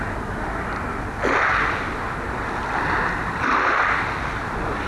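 Small waves lapping on a pebble beach: two soft washes of water, about one and a half seconds in and again near four seconds, each swelling and fading.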